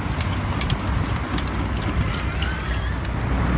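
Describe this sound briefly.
Outdoor street ambience: a steady low traffic rumble, with a few sharp clicks and some brief bird chirps.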